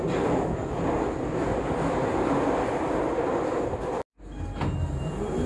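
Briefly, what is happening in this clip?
London Underground train heard from inside the carriage, a loud, even rumble and hiss as it runs into a station.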